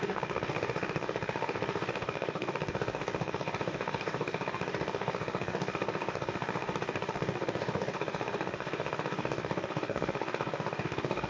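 A small engine running steadily at an even speed, with a fast, regular pulse.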